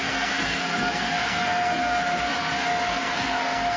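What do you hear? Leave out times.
Railion electric locomotive passing slowly: the hum of its running and cooling fans grows as it comes close, peaks, and fades as it moves away, with a steady high tone throughout.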